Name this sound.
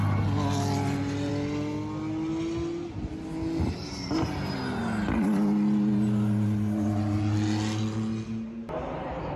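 race car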